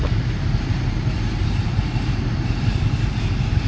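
Toyota Revo engine idling steadily at about 1,000 rpm, heard from inside the cab as a low, even rumble.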